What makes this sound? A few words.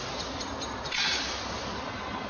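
firework cake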